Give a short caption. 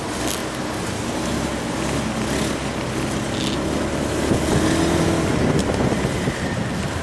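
Steady outdoor street traffic noise from cars running, with a few faint clicks and rattles.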